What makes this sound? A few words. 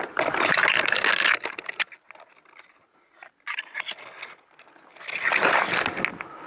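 footsteps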